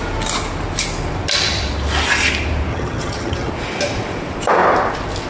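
Knife cutting and scraping through a tuna's flesh on a wooden cutting board: a run of short scrapes and clicks, with one loud knock near the end.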